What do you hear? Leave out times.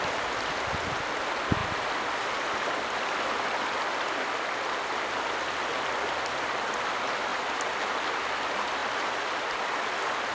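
Shallow creek water rushing steadily over rocks between snow and ice banks, an even hiss.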